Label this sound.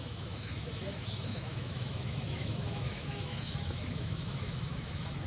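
bird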